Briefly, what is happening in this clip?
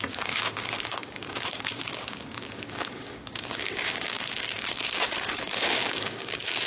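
Trading-card pack wrappers crinkling and tearing as packs are opened by hand: irregular crackly rustles that come and go.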